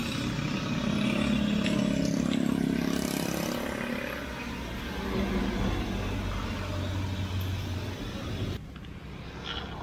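Road traffic passing close by, motor scooter and car engines swelling and fading. The sound changes abruptly about eight and a half seconds in.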